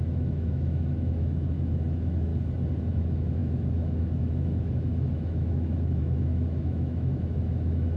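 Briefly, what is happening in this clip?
Airbus A320 cabin noise in flight: a loud, steady low drone of the jet engines and airflow heard from a window seat beside the wing engine, with a faint steady hum above it.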